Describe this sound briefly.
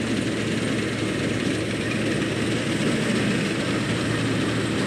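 Claas Lexion combine harvester running while cutting and threshing wheat.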